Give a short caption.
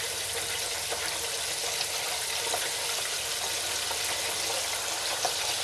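Pork skins deep-frying in an electric deep fryer: a steady sizzle and bubbling of hot oil, with scattered small pops.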